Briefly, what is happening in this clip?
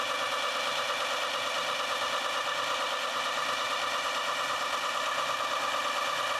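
Golf cart doing a stationary burnout, its drive held at a steady high speed while the rear tyres spin on the pavement. The sound is loud and continuous, a steady note made of several pitched tones that hardly change.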